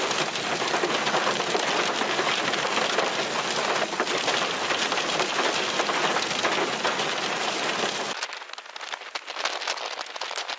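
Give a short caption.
Hailstones and rain pelting down, a loud, dense hiss of countless small hits.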